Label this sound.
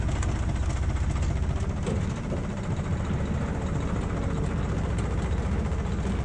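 tractor engine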